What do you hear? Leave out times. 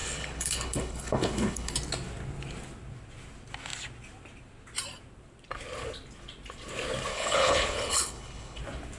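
Metal spoon and fork clinking and scraping against a ceramic plate and a stainless steel pot as food is served and eaten, in scattered, irregular clinks.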